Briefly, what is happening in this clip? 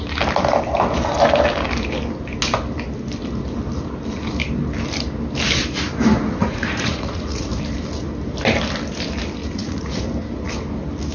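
Wooden spatula stirring and folding cooked macaroni with ground beef in a granite-coated nonstick pan: faint soft squishing and scraping, with a few light clicks from the spatula against the pan.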